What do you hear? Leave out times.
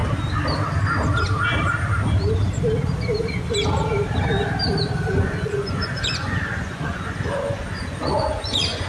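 Birds chirping and calling, many short calls overlapping.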